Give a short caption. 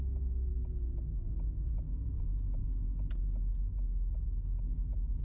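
Steady low road and engine rumble heard inside a moving car's cabin.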